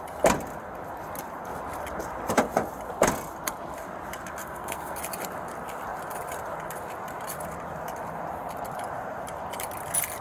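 A patrol car's rear door shuts with a loud slam about half a second in, followed by a few sharp knocks against the door about two seconds later. Keys and duty gear then rattle over steady rustling noise as the officer walks, with a cluster of small jangling clicks near the end.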